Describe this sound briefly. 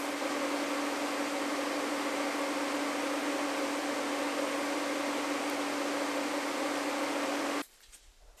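MIG welding arc on steel square tubing.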